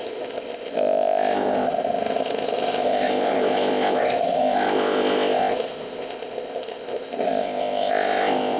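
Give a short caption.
Dirt bike engine being ridden with the throttle opened and closed over and over.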